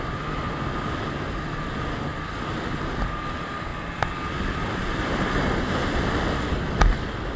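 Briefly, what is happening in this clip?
Snowmobile engine running under way, heard from the rider's seat.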